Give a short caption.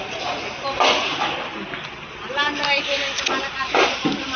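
Work at a building site: voices talking.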